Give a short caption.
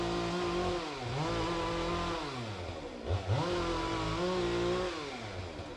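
Chainsaw revved in repeated bursts.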